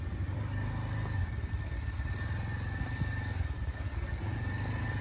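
Motorcycle engine running steadily as the bike is ridden, a continuous low rumble.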